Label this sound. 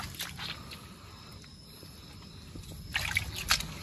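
water splashing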